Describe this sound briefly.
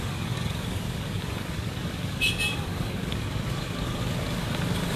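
Motorcycle and scooter traffic crawling through a narrow lane: a steady low engine rumble.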